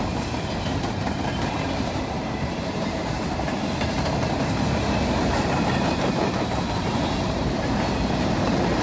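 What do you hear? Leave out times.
Long freight train of steel gondola cars rolling steadily past, its wheels clattering on the rails.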